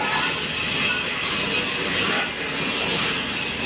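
Steady hissing noise of shielded metal arc (stick) welding on steel pipe. A faint high whine rises and falls twice.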